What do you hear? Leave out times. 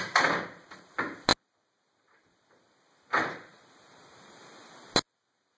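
A closed wooden interior door rattling against its frame and latch hardware.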